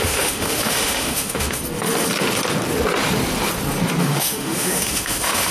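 Small aluminium jalousie corner locks clinking and rattling against each other as handfuls are dropped into a plastic bag, in irregular bursts of light metallic clicks.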